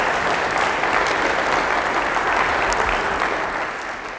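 Audience applauding steadily, beginning to fade near the end.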